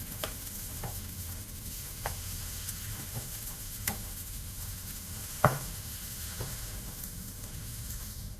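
Vegetable pancake batter sizzling in hot oil in a non-stick frying pan, with a metal spoon tapping and scraping the pan as it spreads the batter out; the loudest tap comes about five and a half seconds in. The sizzle fades near the end.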